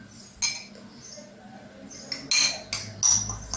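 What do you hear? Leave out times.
A metal spoon clinking against glass as a thick sugar-and-cocoa body scrub is spooned from a glass bowl into a glass jar: a scatter of separate clinks.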